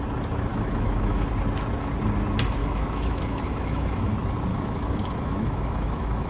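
Bus diesel engine idling steadily, with a few faint clicks and knocks.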